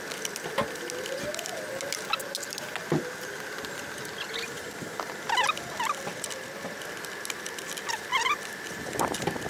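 Small clicks, taps and rustling from hands handling wires and the plastic front cover of an electric scooter, with a sharp click about two seconds in.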